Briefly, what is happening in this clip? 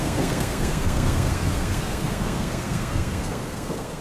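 Rain with a low rolling rumble of thunder.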